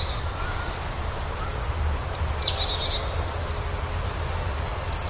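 Birds calling faintly in woodland: a quick trill of about eight high notes around half a second in, a couple of falling chirps near three seconds, and more chirps near the end, over a low steady rumble.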